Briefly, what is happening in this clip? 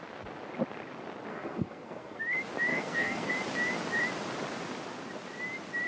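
A steady hiss with a few dull knocks.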